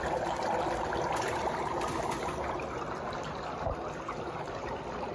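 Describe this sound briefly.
Dry ice bubbling steadily in a pot of hot water as it sublimates.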